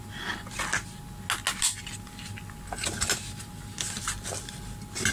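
Hard plastic Qi wireless charging stand being handled and turned over in the hands: a cluster of sharp clicks and knocks about a second in, then lighter scrapes and taps.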